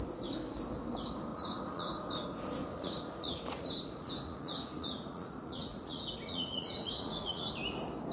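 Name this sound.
bird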